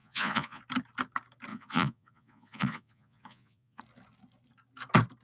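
Plastic LEGO train car clicking and knocking as it is handled, set onto the plastic track and pushed against the other cars: an irregular run of sharp clicks, with a louder knock near the end.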